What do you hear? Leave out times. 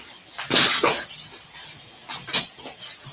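Tarot cards being handled and drawn from the deck: a faint string of short, irregular rustles.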